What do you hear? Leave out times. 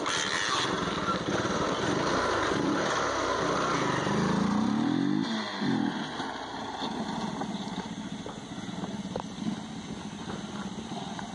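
Honda Shine motorcycle's single-cylinder four-stroke engine running with its air filter removed, ridden away and back.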